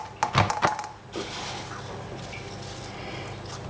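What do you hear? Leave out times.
Hands pressing and patting pizza dough out on a metal pizza pan.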